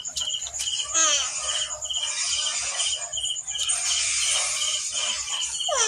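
Cricket chirping steadily in short pulses, about three a second. Short falling vocal sounds come through briefly about a second in and again near the end.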